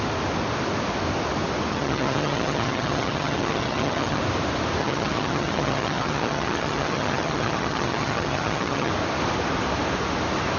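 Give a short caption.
Steady rush of a rocky stream flowing over stones and small rapids.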